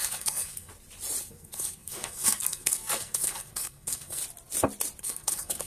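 Push-broom bristles scrubbing a wet, foamy, muddy rug in quick back-and-forth strokes, a scratchy swish with each stroke, several a second. A single sharp knock about four and a half seconds in.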